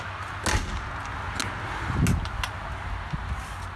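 A horse-trailer manger door being unlatched and swung open: a sharp metallic clack about a second in, a heavier thud around two seconds in, and a few lighter latch clicks.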